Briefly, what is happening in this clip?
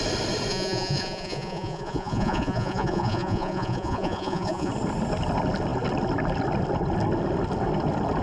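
Scuba diver breathing underwater: a constant churning of water and exhaust bubbles, with four short hissing breaths drawn through the regulator.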